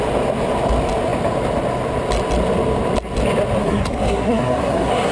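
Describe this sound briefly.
Wind buffeting the microphone of a bicycle-mounted camera while riding, over the steady sound of road traffic passing in the lanes alongside.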